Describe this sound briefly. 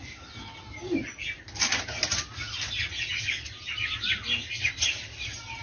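Birds chirping in short calls.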